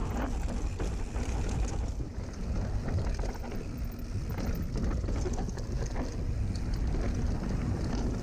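Downhill mountain bike ridden fast down a dirt forest trail: wind rumbling over the camera's microphone and tyres rolling on dirt, with frequent rattles and knocks from the bike over bumps.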